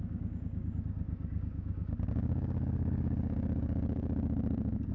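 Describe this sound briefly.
Triumph Scrambler 1200 XC's 1200 cc parallel-twin engine heard from the rider's seat.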